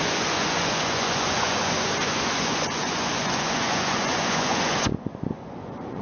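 A steady, even rushing noise that cuts off suddenly about four and a half seconds in, leaving a quieter low rumble with a few faint clicks.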